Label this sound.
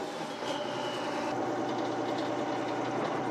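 tank engine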